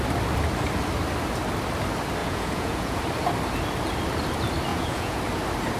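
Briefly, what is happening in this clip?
Steady rain-like hiss of pink noise from an immersive audio-visual installation's soundtrack.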